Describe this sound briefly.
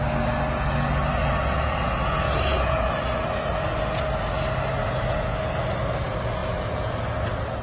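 Steady low drone of a distant engine, with a few held tones.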